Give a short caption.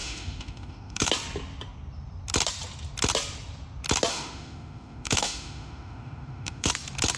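CO2-powered Crosman DPMS SBR BB rifle firing in semi-automatic mode.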